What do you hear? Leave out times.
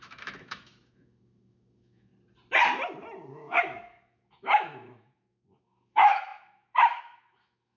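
Siberian husky barking.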